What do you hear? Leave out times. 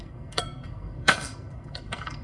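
A metal spoon clinks and scrapes against glass bowls while serving fried bread cubes, fries and boiled macaroni into a glass bowl. There are several sharp clinks.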